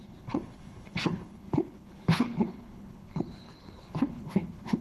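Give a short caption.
A man's short, sharp cough-like vocal bursts, about ten at irregular intervals, several dropping in pitch. These are typical of the vocal tics of Tourette's syndrome.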